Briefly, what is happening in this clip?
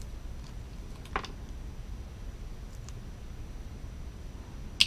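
Small hard plastic toy accessories handled between fingers: scattered sharp clicks and light taps.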